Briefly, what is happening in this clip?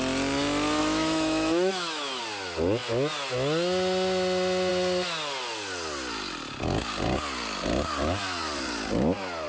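Gas chainsaw cutting juniper saplings.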